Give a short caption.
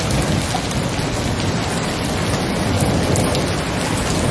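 Heavy rain pouring down steadily, with thunder rumbling low underneath.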